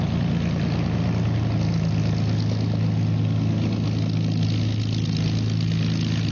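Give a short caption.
Two-seat Spitfire's Rolls-Royce Merlin V12 engine running steadily on the ground with the propeller turning, a loud, even low drone.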